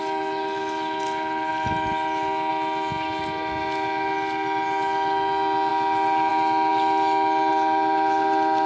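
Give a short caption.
Horn of an approaching WDM-3A diesel locomotive.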